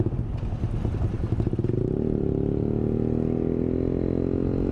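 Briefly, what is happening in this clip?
Motorcycle engine heard from the rider's onboard camera while riding, rising in pitch as it pulls.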